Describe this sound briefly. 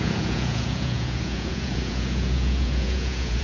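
Diesel locomotive's engine working hard under load as it hauls an empty cement train uphill on wet rail.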